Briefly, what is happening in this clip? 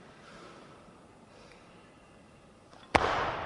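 A weightlifter's feet stamping onto the wooden lifting platform as she splits under a 78 kg barbell in the jerk.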